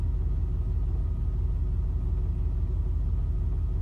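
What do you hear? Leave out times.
Car engine idling, a steady low rumble heard from inside the cabin.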